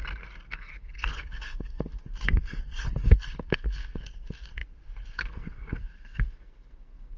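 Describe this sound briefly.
Dry cocos palm frond bases and trunk fibre crackling and scraping in irregular bursts as gloved hands pull and tear them off, with scattered sharp snaps and a constant low rumble underneath.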